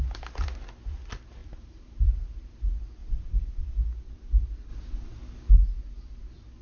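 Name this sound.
footsteps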